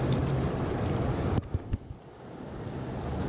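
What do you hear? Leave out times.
Mountain stream rushing over rocks in a steady rapid, heard close at the water.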